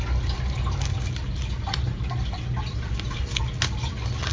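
Fingernails picking and scratching at the plastic shrink-wrap on a Blu-ray case, making faint scattered ticks and crinkles over a low steady hum.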